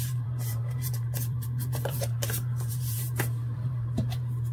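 Thin patterned paper rustling and crinkling as it is folded and handled, in a run of short crisp rustles, over a steady low hum.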